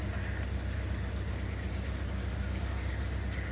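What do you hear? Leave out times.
Freight cars of a manifest train rolling past.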